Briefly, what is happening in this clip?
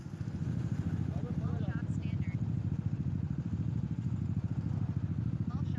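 A Yamaha Aerox scooter running steadily.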